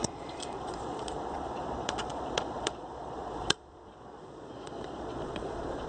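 Scattered light clicks and taps of a small screwdriver being fitted to a keyboard screw on a Dell Latitude laptop, over a steady background hiss. One sharper click comes a little under four seconds in, after which the hiss drops away and slowly builds back.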